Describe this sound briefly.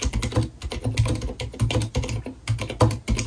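Filco Minila-R mechanical keyboard with lubed silent red switches and PBT keycaps, typed on fast and without a break, about 95 words a minute: a quiet, dense stream of soft keystrokes.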